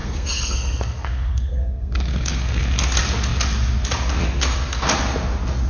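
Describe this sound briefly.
Scattered knocks, taps and scrapes of a heavy four-core armoured power cable being handled and laid out by hand on a concrete floor.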